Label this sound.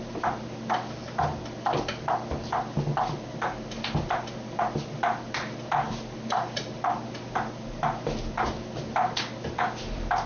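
ping-pong ball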